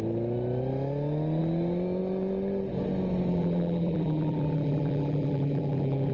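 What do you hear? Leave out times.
Suzuki GSX-R1000's inline-four engine at speed, its note falling and rising several times as the throttle is rolled off and back on through a run of bends, with a few sudden steps in pitch.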